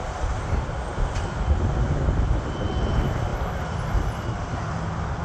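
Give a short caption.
Twin-engine jet airliner passing overhead at altitude: a steady, distant jet engine rumble.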